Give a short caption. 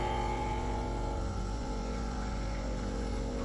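Breville Oracle Touch espresso machine pulling an espresso shot, its pump giving a steady hum.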